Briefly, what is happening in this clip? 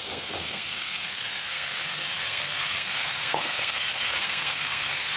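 Half-boiled, blanched cauliflower florets sizzling steadily in a little hot oil in a non-stick frying pan as the moisture in them cooks off, a little louder as they go in. Short scrapes and taps come from a wooden spatula stirring them.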